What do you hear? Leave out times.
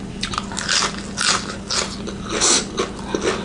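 A person chewing a mouthful of fresh lettuce leaf and steamed apple snail meat close to the microphone, with irregular crisp crunches throughout, coming thickest in a few clusters.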